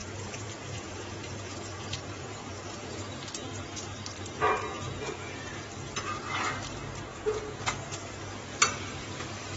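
Mostly near silence over a low steady hum, with a few faint clinks and scrapes of a metal spatula against the griddle and a nearby steel pot about halfway through, and one sharp click near the end as the paratha is turned.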